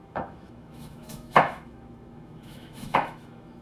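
Kitchen knife slicing peeled potatoes on a wooden cutting board: three sharp chops about a second and a half apart, the middle one the loudest.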